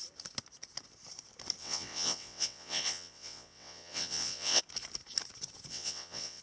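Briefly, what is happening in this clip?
Irregular rustling and crinkling with light clicks and taps as a 45 rpm record's paper sleeve and packaging are handled and slid back together.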